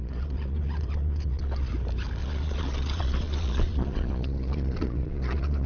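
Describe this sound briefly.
Boat engine idling steadily.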